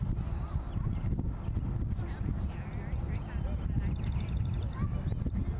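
Wind rumbling on the microphone is the loudest sound. Over it come faint, high, short peeping calls from Canada goose goslings, and a brief trill from another bird about three and a half seconds in.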